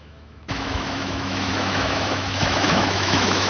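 Small waves washing onto a sandy beach, with wind on the microphone and a steady low hum underneath; the sound begins suddenly about half a second in, after a quiet start.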